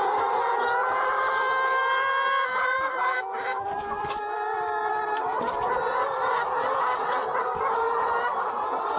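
A crowded flock of Hy-Line Brown laying hens calling all at once: many drawn-out, overlapping clucking notes in a steady din.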